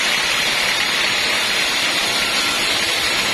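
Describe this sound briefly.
Vertical band sawmill running steadily, its blade ripping lengthwise through a teak slab: an even, unbroken saw noise.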